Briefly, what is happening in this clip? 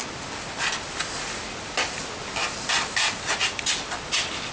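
Kittens scrabbling and clawing at a cardboard box wall and blanket: irregular light scratches and taps, a few at a time.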